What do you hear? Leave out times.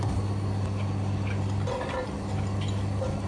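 A few faint light ticks and taps over a steady low hum, as slices of chorizo go into a dry, hot non-stick frying pan.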